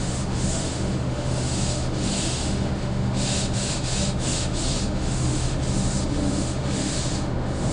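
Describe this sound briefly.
A cloth rubbing oil into a wooden cutting board in repeated back-and-forth strokes, over a steady low hum.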